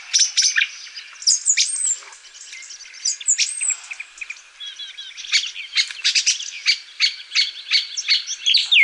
Unnamed Road, Colomieu, France - printemps dans le Bugey, coucher du jour
Dans le décors du film "l'enfant des marais"
Tascam DAP-1 Micro Télingua, Samplitude 5.1